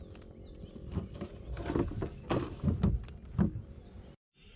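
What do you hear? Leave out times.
A few knocks and clicks of gear being handled in a small boat.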